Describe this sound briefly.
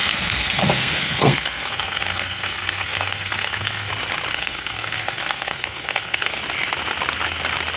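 Steady rain falling and pattering on a plastic tarp shelter.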